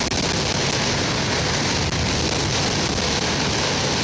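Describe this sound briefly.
Loud, steady wind rush buffeting the microphone of a moving vehicle at road speed, with a low engine hum beneath it and a few brief pops from the gusts.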